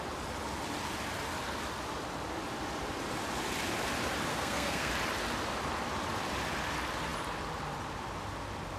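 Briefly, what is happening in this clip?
Road traffic passing one vehicle after another.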